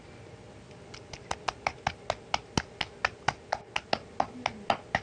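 A pestle pounding raw boneless chicken in a stone mortar, beating it into a smooth paste. It makes a quick, even run of sharp knocks, about five a second, starting about half a second in and stopping shortly before the end.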